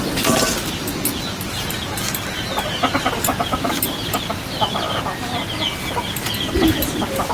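Chickens calling in a steady run of short, high peeps, several a second, with a single sharp click about half a second in.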